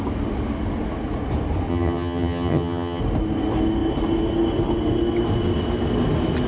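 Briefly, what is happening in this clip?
Suburban electric multiple unit moving along the platform with a steady rumble and a faint gliding traction-motor whine.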